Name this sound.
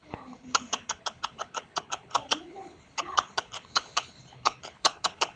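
clicks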